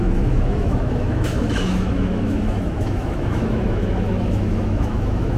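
Steady low rumble of public-space background noise with faint, indistinct voices and a few light clicks.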